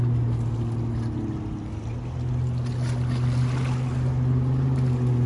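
Motorboat engine running, a low hum that holds a steady pitch.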